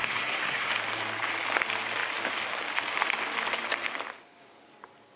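Bicycle riding noise on a rough gravel track: a dense crackle of tyres over loose stones with wind on the camera microphone. It cuts off suddenly about four seconds in, leaving a quiet background with a faint high insect drone and a few light ticks.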